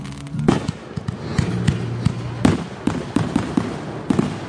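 Aerial fireworks bursting: about ten sharp bangs, the first a little over half a second in and most coming in a quick run through the second half.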